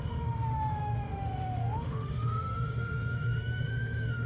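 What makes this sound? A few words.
siren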